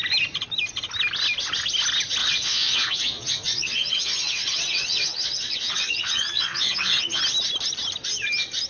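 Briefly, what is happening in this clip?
Dense, unbroken chatter of many small birds: rapid high chirps and squeaky calls overlapping, with a few brief breaks. It is a bird-lure call (suara pikat) meant to draw forest birds in.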